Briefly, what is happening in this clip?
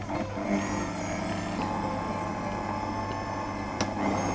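Electric stand mixer running steadily, its motor beating cake batter.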